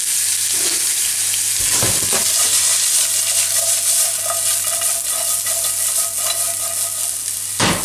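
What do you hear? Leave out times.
Julienned carrot, zucchini and onion sizzling in hot vegetable oil in a frying pan: a steady, even frying hiss, the sound of a properly hot pan. A few scattered clatters of utensils against the pan as the vegetables are pushed in and stirred.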